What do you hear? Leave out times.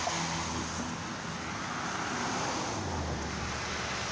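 Road traffic: vehicles going by one after another, their tyre noise swelling and fading, over a steady low engine hum.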